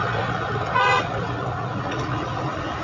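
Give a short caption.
Caterpillar tracked excavator's diesel engine running steadily as it digs and loads earth, with a few sharp clanks from the bucket and boom.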